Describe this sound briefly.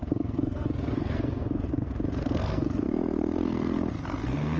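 Turbocharged 2021 Yamaha YZ450F dirt bike's single-cylinder four-stroke engine running on the move, revving up and dropping back again and again as the rider works the throttle and shifts.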